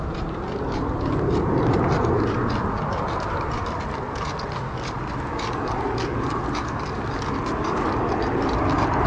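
Footsteps on a path at a steady walking pace, over a low rumble of vehicle noise that swells about one and a half seconds in and again near the end.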